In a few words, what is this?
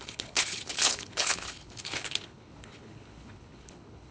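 card pack wrapper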